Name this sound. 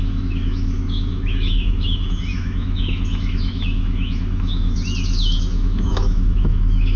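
trolling motor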